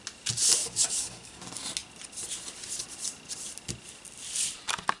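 Hands handling and pressing paper cutouts down onto a sheet of cardstock: irregular papery rustles, crinkles and rubs.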